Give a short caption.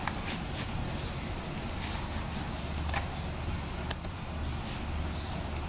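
Irregular sharp clicks of a computer mouse and keyboard keys.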